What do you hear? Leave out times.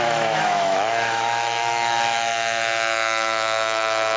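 Pair of West Bend 820 two-stroke engines on a vintage racing kart running at speed on track. Their pitch dips and climbs back several times as the kart laps.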